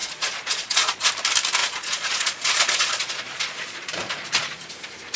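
Large sheet of chart paper rustling and crackling as it is lifted and pulled down off a wall.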